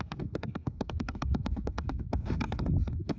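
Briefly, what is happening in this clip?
Tap dancing.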